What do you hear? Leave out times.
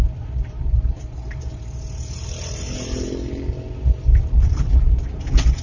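Inside the cab of an old Suzuki Carry 1.0 pickup on the move: steady low rumble of its 1.0-litre four-cylinder engine and road noise, with frequent clicks and knocks from the cab.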